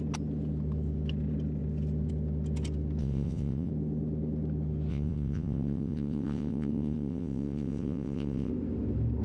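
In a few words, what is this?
car engine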